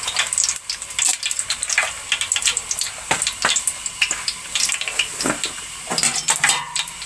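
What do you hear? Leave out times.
Whole spices (cumin seeds, black peppercorns and a cinnamon stick) sizzling and crackling in hot ghee at the bottom of a large pot, a steady stream of small pops as the tadka is tempered.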